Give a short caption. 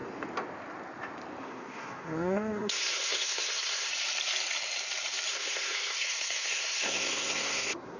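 Food sizzling in a small frying pan on a camp gas stove, heard in cut-together stretches.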